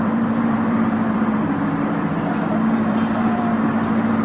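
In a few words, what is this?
excavator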